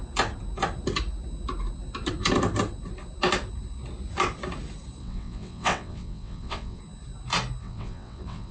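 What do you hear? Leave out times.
Samil Power Solar River 3000TL grid-tie inverter clicking while it runs its grid-connection check countdown.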